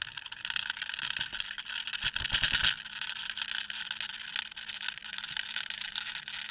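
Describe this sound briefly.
Underwater noise picked up by a camera on a fishing line: a steady hiss and crackle with a faint low steady hum.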